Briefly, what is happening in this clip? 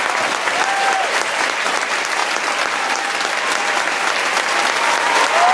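Theatre audience applauding.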